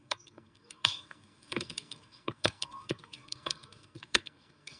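Typing on a computer keyboard: a run of irregular, quick keystrokes.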